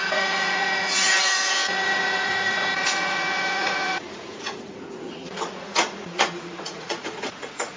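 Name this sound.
steel rods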